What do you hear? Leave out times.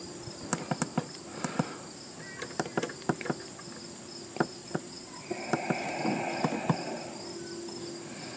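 Mostly near silence broken by irregular light clicks as the buttons on a Hunter I-Core irrigation controller's keypad are pressed. A faint steady high-pitched trill runs underneath.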